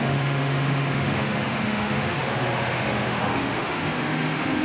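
Steady background hum and hiss, with faint low tones that come and go.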